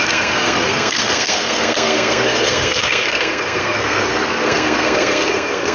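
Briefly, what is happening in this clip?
Dyson upright vacuum cleaner running steadily on bare concrete.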